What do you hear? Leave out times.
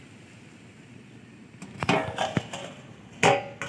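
Apple pieces boiling in syrup in a large aluminium pot over a wood fire, with a faint steady bubbling and crackle.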